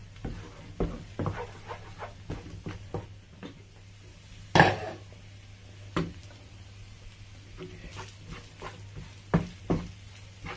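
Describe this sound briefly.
Wooden spatula stirring and scraping food around a non-stick frying pan, with irregular knocks of the spatula against the pan over a light sizzle of frying.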